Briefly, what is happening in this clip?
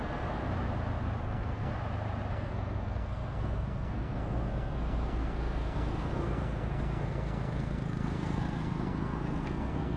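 Heavy diesel tanker semi-trailer trucks driving past close by.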